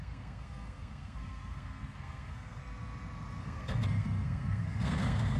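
A self-propelled sugar beet harvester and the tractor and trailer running beside it, working in the field: a steady low engine rumble that grows louder about three and a half seconds in, with a louder rush of noise joining about a second later.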